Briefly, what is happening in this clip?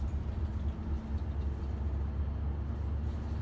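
Route bus cabin heard from the front while under way: the diesel engine runs with a steady low drone over road noise, with a few light clicks and rattles.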